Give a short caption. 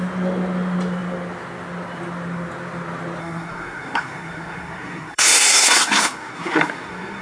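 Cordless drill with a 3/16-inch bit running in four short bursts, drilling the four clip holes through an A-pillar gauge mount.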